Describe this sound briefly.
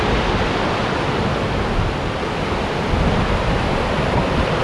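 Steady rush of a waterfall's falling water, with some wind buffeting the microphone.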